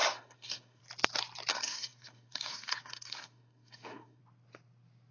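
Foil wrapper of an Upper Deck Series 1 hockey card pack being torn open and crinkled by hand, a quick string of short crinkling and tearing noises. About three and a half seconds in it quiets to a few light rustles and clicks as the cards are handled.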